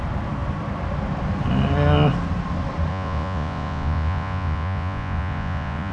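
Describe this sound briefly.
A steady low hum from an unseen machine in the background.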